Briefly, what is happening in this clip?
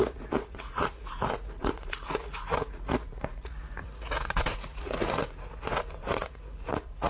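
Crushed ice being bitten and chewed.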